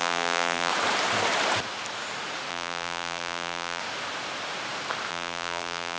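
Steady rushing of a stream, a continuous hiss of flowing water that drops in level about one and a half seconds in.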